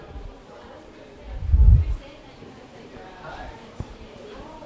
Speech > Conversation / Crowd
the floor sounds
floor, poeple, talking